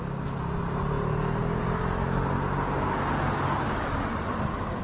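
A motor vehicle driving past on the street: engine hum with tyre and road noise that swells after about a second, its pitch dropping slightly as it goes by.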